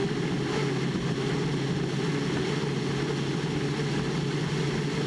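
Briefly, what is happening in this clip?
Turbine engine of an unlimited hydroplane running steadily at racing speed, heard onboard over the rush of wind and water.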